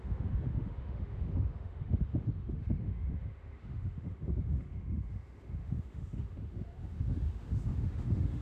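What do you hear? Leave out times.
Road traffic on a city street: a car passes close by.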